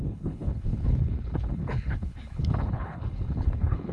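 Wind buffeting the microphone in a low, uneven rumble.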